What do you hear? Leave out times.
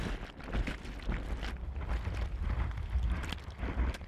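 Sea water rushing and splashing over a GoPro at bodyboard level. There is a heavy continuous low rumble of water and wind buffeting on the camera housing, with many quick splash crackles on top.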